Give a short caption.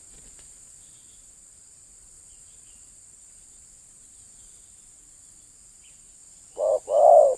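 Spotted dove cooing.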